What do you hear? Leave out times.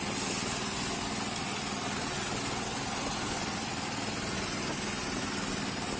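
Small engine running steadily on a boat, an unbroken hum, with sea water splashing and rushing against the hull.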